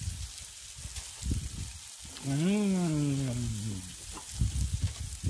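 An adult voice makes one drawn-out wordless sound, rising briefly and then sliding down in pitch, about halfway through. Under it, low rumbling and rustling bursts of wind and handling on the microphone.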